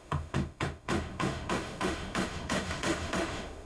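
Mallet striking a pronged leather stitching punch, driving it through the leather into a plastic cutting board: a quick run of about fifteen sharp strikes, several a second, stopping about three and a half seconds in.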